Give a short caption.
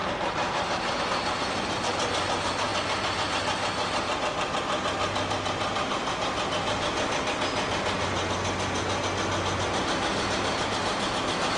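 Diesel engine noise of heavy construction machinery, chiefly a Liebherr R962 crawler excavator working as it digs and swings its bucket. The noise is steady and loud, with a low hum that comes and goes.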